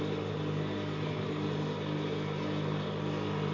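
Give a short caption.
Industrial sewing machine motor running with a steady hum while fabric is worked under the presser foot.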